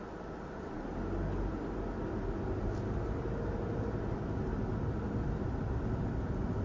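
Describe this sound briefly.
Engine and road noise of a car being driven, heard from inside the cabin through a dash cam's microphone.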